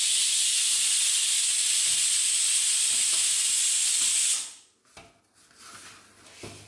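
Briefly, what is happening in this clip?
Roti dough being kneaded by hand in a large stainless-steel plate, with irregular knocks and slaps of the dough and hands against the metal.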